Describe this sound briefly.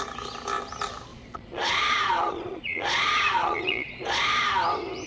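A string of different animal calls. It opens with a pitched call.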